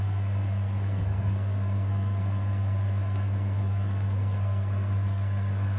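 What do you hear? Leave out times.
A steady low hum throughout.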